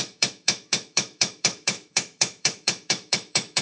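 Small ball-peen hammer tapping a steel chisel against a rivet on a Saiga 12 receiver, about four quick, sharp, ringing metal strikes a second, steady throughout and stopping suddenly at the end. The chisel is breaking off the drilled-out head of a trigger-guard rivet so it can be punched out.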